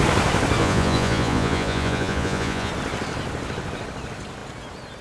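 Outdoor shoreline ambience, a steady wash of wind and water noise, fading out slowly to nothing.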